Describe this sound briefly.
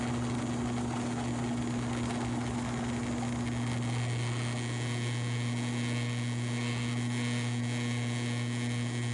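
Cabin noise of a turboprop airliner heard from a seat beside the propeller: a loud, steady low propeller drone with a hum an octave above it while the aircraft rolls down the runway.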